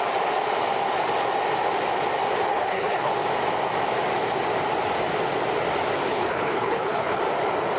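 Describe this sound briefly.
Shinkansen train running out of an underground station into the tunnel: a steady, loud running noise of the train on the rails.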